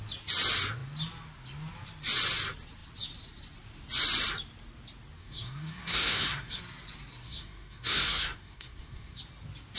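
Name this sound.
breathing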